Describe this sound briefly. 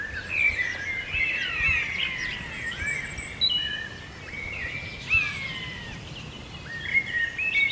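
Woodland birdsong.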